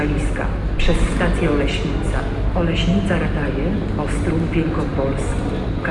Railway Station, Wrocław, Poland - (63) Stations annoucements
Station's announcements - underground.
binaural recording with Soundman OKM + Sony D100
sound posted by Katarzyna Trzeciak